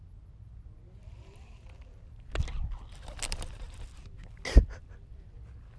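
Small bass hooked on a baitcasting rod and swung out of the pond onto the grass bank: a sharp knock about two and a half seconds in, a cluster of clicks and rattles of rod and reel handling, and a heavier thump about four and a half seconds in.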